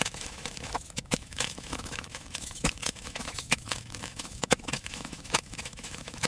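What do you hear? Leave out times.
Blocks of coloured gym chalk being crumbled and crushed between bare fingers: a dense, irregular run of dry crunches and crackles as the chalk breaks into pieces and powder.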